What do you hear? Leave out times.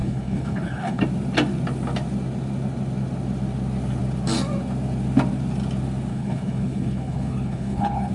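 Backhoe loader's diesel engine running steadily as it digs a trench.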